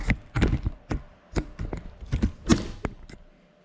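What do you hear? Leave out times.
Irregular runs of sharp clicks and knocks.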